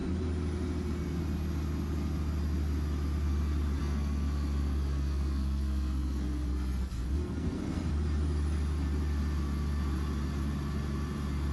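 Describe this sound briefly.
Shacman F3000 dump truck's diesel engine running steadily under way, heard from inside the cab.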